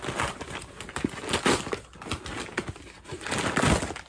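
Packaging crinkling and rustling in irregular bursts as a boxed baby car camera is pulled out of its bag, loudest about one and a half seconds in and again near the end.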